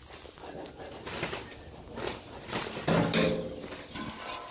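Spring-loaded galvanised steel bolt on a trailer's fold-down step being worked by hand: faint clicks, then a sharp metallic clank with a short ring about three seconds in.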